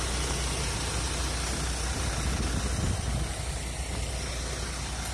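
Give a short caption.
Isuzu FVR truck's six-cylinder diesel engine idling steadily, a low even rumble.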